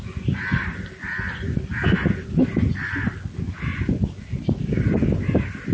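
A series of about ten short, harsh caw-like calls, roughly two a second, over a rapid crackle of low knocks and taps.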